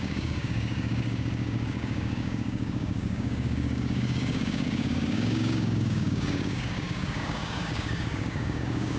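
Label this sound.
motorcycle engine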